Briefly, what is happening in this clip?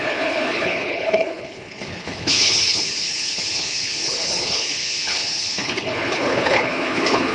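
Automatic glass-lid drilling machine running.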